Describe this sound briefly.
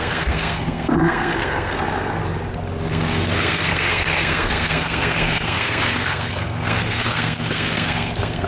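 Leafy garden plants rustling as a hand pushes in among them, in uneven swells of soft noise, over a faint steady low hum.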